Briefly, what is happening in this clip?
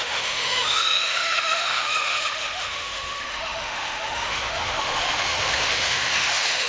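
Radio-controlled racing hydroplanes running flat out on the water: a high motor and propeller whine that rises and falls in pitch as the boats pass, over the hiss of spray.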